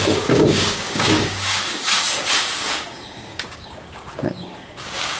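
Rhythmic gritty scraping strokes, about two or three a second, stopping for a couple of seconds in the middle and then starting again. Faint bird chirps sound in the pause.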